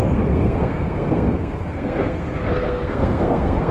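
Low, steady rumble of Space Shuttle Atlantis rolling out on its main landing gear after touchdown, drag chute out, as the nose comes down toward the runway.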